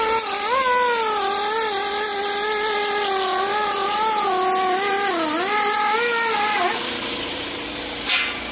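Die grinder with a sanding disc whining against a stainless steel flange, its pitch sagging and recovering as it is pressed into the work. The whine stops about six and a half seconds in, leaving a hiss that dies away near the end.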